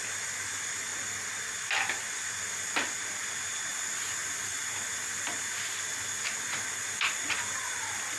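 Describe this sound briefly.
A faint steady hiss, with a few soft taps and rustles from hands folding thin yufka pastry sheets on a wooden board.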